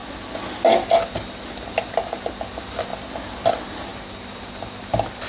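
Light clicks and taps from handling a squeeze tube of tomato sauce over a small glass cup, with one sharper click about a second in and scattered smaller ticks after it.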